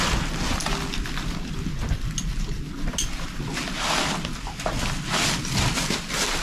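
Irregular rustling and shuffling in dry corn-husk bedding around a draft horse, with a few light clicks as the lead rope and tack are handled.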